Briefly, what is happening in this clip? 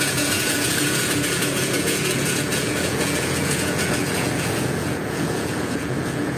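Motor scooter engine running steadily while riding in street traffic, with other motorbikes and cars around: a constant low hum under a noisy rush.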